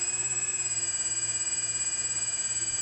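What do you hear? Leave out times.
Electric motor of an RC boat running steadily with a high whine.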